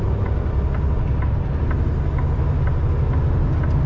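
Semi truck's engine and road noise heard inside the cab at highway speed: a steady low drone, with faint regular ticks about twice a second.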